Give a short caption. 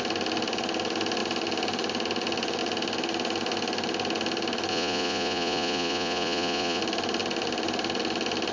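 Film projector running: a steady mechanical whir with a constant hum, unchanging throughout, as heard when a silent Standard 8 film is transferred.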